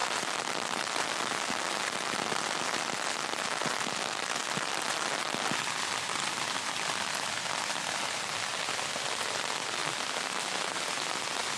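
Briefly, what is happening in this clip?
Rain falling, a steady hiss dotted with many separate drop hits.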